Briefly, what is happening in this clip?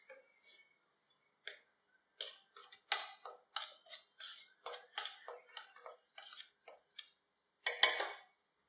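A spoon stirring dry rice flour and gram flour in a stainless steel bowl.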